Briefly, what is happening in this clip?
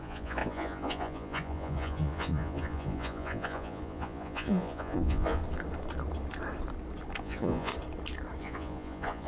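Close-up eating sounds: steady chewing with frequent wet lip smacks, tongue clicks and finger sucking, over a faint steady hum.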